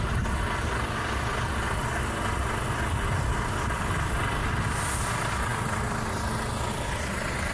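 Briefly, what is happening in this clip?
Steady low rumble of truck engines idling in a lorry park.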